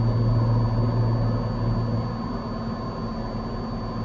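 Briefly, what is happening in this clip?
Cessna 182's six-cylinder piston engine and propeller droning steadily as heard in the cabin.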